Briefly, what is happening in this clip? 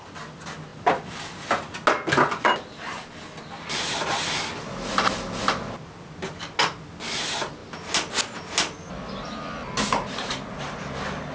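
Stiff paper model parts being handled and pressed into place: irregular taps, knocks and clicks of card against card and the wall, with a few brief rustles.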